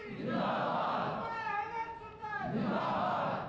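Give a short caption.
Crowd of many voices chanting loudly together, in about three surging rounds.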